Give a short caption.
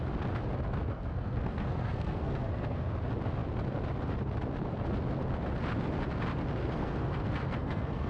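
TVS Ntorq 125 Race XP scooter's single-cylinder engine running steadily at full cruising speed, around 90 km/h, under heavy wind rush buffeting the microphone.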